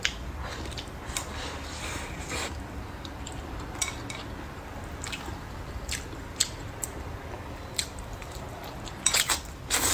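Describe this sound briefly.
Close-up eating sounds: chewing and slurping of glass noodles in sauce, with many short, sharp wet mouth clicks.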